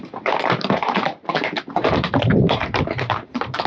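Horses' hooves clopping irregularly on a cobblestone trail, with a low rumble through the second half.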